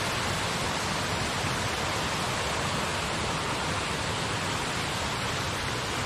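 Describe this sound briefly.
Steady rushing of river water pouring over low rock-ledge cascades, growing slowly louder as the cascades come closer.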